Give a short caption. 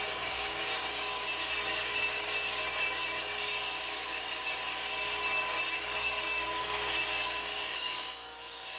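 A bench grinder's spinning abrasive wheel grinds the edge of a steel lawn mower blade: a loud, steady scraping hiss over the motor's hum.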